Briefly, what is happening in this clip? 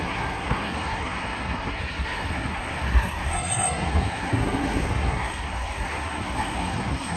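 Road traffic on a multi-lane city road: cars driving past with a steady rush of tyres and engines, over an uneven low rumble.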